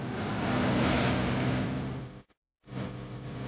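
ATV engine running steadily as the quad ploughs through wet mud and water, with a hiss of splashing that swells and fades over the first two seconds. The sound cuts out completely for about half a second, then the engine is heard again.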